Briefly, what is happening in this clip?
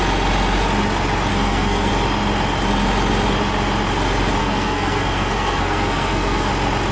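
Log truck's diesel engine running steadily while it powers the truck-mounted knuckleboom loader's hydraulics to lift logs off the bed.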